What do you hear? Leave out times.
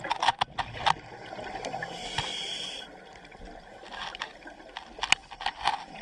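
Scuba diver breathing through a regulator underwater, about three breaths: each inhale is a hiss with a thin high tone, and each exhale is a rush of bubbles.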